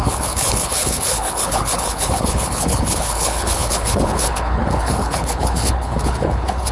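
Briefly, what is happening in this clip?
Wire brush scrubbing a copper refrigerant line, rapid back-and-forth scraping strokes that clean the pipe for the leak repair.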